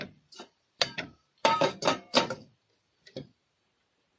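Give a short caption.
Stainless steel stockpot and wire-mesh strainer clinking and knocking as they are handled, a run of sharp metal knocks.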